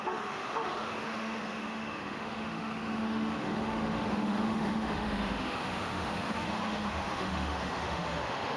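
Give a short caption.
Diesel multiple unit train running on the main line, its engines humming steadily with rail noise.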